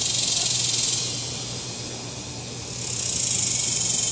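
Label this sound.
insect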